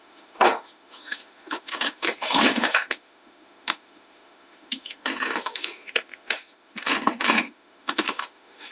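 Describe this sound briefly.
Metal hand tools clinking and rattling: irregular clusters of sharp clicks and clatters, like tools being picked up and handled.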